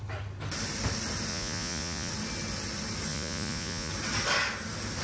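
Marinated rack of lamb searing in hot oil in a metal pan: a steady sizzle that sets in sharply about half a second in and swells briefly near the end.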